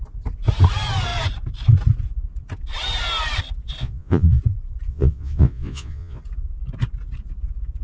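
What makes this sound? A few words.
cordless screwdriver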